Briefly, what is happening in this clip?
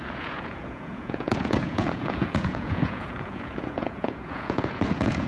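Aerial fireworks shells bursting.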